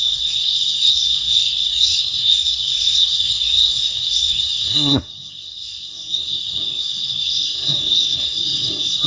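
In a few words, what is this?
cricket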